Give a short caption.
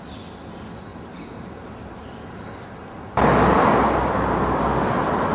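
Outdoor city street ambience: small birds chirping repeatedly over a steady hiss of traffic noise.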